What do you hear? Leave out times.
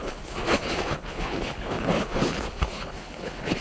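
A tight seat cover rustling and rubbing as it is stretched and worked over a car headrest.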